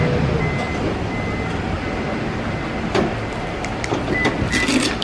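Steady low hum and hiss of an underground parking garage, with a few sharp clicks or knocks about three seconds in and again near the end.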